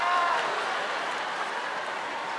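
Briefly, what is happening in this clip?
Large theatre audience laughing and cheering.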